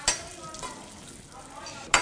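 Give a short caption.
Cashew pieces sizzling in hot ghee in a stainless-steel pan while a metal spatula stirs them, scraping and clicking against the pan.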